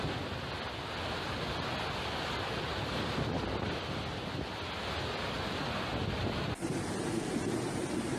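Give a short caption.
Floodwater torrents rushing and pouring over rocks in a steady loud wash of water noise, with wind on the microphone.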